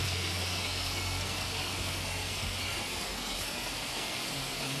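Heavy rain hissing steadily, with the low engine hum of a small box truck fading over the first three seconds as it drives away along the wet road.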